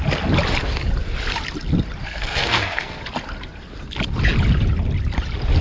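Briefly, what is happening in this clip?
Wind buffeting the microphone in a steady low rumble, with water splashing and sloshing and irregular knocks as a weed-covered crab pot is hauled out of a rock pool by its rope.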